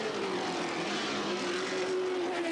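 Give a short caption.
Historic sports racing cars' engines at high revs, several overlapping, their pitch climbing and dropping again and again as the cars accelerate, shift gears and slow for corners.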